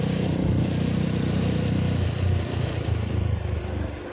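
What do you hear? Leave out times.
Motorcycle engine running while riding, its pitch rising and falling with throttle and gear changes.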